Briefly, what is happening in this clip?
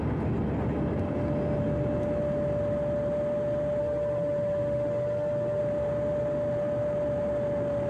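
Airbus A320 cabin noise in flight: the steady rush of airflow and jet engines.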